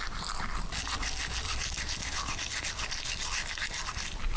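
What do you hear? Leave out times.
Toothbrush scrubbing a small dog's teeth: rapid, scratchy brushing strokes that go on almost without a break.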